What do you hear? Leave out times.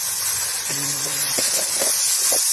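Onions and curry leaves frying in hot oil in an iron kadai.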